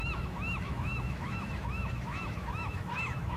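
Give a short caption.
A large flock of marbled godwits calling continuously: many overlapping short calls, each rising and falling in pitch, in a dense unbroken chorus.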